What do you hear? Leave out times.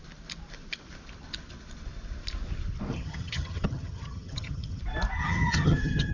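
Birds calling outdoors.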